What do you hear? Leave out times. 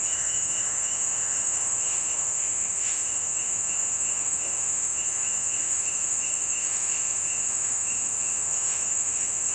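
Insects droning: one steady, high-pitched tone without a break.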